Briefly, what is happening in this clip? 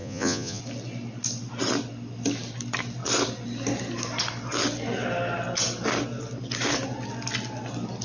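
Close-up eating sounds: chewing and crunching of noodles and a crisp flat cracker.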